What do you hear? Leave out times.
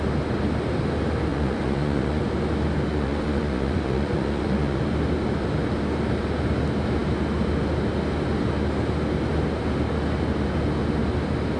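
Steady machinery noise from a car assembly plant floor, an even rush with a constant low hum and a faint high whine, unchanging throughout.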